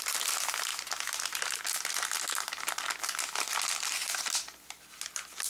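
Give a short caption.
Plastic food wrappers crinkling under the hands as a swiss roll cake's wrapper is opened.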